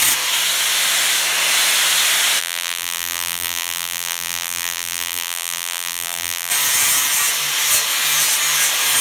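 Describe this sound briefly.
Angle grinder with a flap disc running against a plasma-cut steel plate, a loud steady grinding over the motor's hum that eases briefly a few times. It is knocking the slag off the cut edges.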